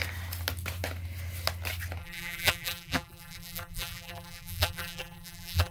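A deck of tarot cards being shuffled by hand: irregular soft clicks and slaps of card against card, over a steady low hum.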